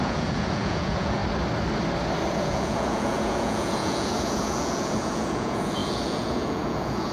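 MTR Rotem K-Train electric multiple unit running away from the platform into the tunnel, with steady wheel-on-rail and running noise that eases off slightly near the end as the train pulls away.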